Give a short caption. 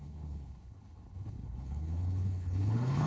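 2017 Corvette Stingray's 6.2 L V8, breathing through long-tube headers with the catalytic converters deleted, accelerating hard from a standstill.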